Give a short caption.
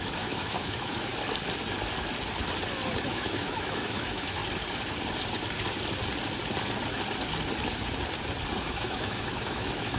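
Steady running water: a small stream flowing over rocks into a shallow pool.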